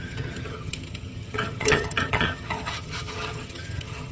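A spatula scrapes and clinks against a stainless steel frying pan as it is worked under a cooking pancake, with a cluster of short clicks and scrapes about two seconds in.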